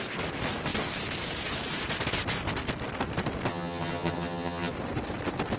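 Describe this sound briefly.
Harley-Davidson V-twin motorcycles running at cruising speed alongside, with loud wind buffeting on the microphone that makes a rapid rattling pulse.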